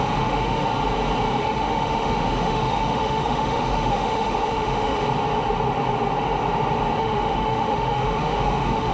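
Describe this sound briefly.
T-45 Goshawk jet trainer in low-level flight: the steady drone of its Rolls-Royce Adour turbofan and rushing air, with a constant mid-pitched hum running through it.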